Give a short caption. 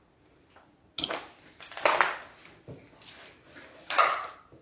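Footsteps on a floor strewn with rubble and broken glass.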